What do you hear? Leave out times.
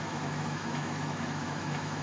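Food processor motor running steadily, blending cake batter in its bowl.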